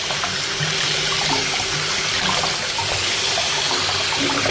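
Kitchen faucet running steadily, its stream splashing over beet greens that are being rinsed by hand in a stainless steel sink.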